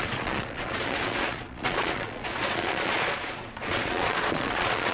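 Wrapping paper rustling and crinkling in irregular surges as it is handled and pressed into a cardboard shoebox.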